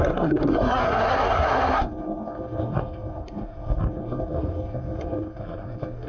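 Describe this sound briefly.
Scuba diver breathing through a regulator underwater.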